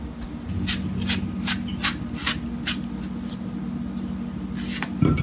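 Kitchen knife cutting ripe melon on a wooden cutting board: a run of short, faint scraping strokes, then two knocks near the end. A steady low hum runs underneath.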